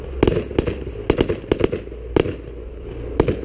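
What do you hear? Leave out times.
Fireworks display: aerial shells bursting in rapid, continuous succession, a dense run of sharp bangs and crackles with no pause.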